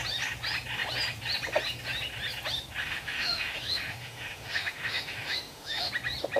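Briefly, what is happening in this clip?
Small songbirds chirping continuously, a dense run of short high calls.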